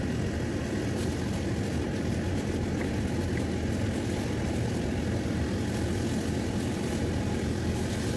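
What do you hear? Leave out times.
Steady machine-like hum with a hiss in a kitchen while masala fries in a pot on a gas stove.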